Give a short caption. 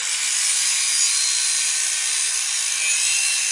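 Corded angle grinder running with a steady motor whine while its disc grinds the rusty steel underside of a lawn tractor mower deck, making a harsh scraping hiss.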